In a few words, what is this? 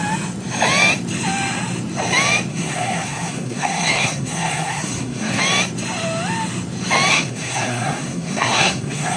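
baby breathing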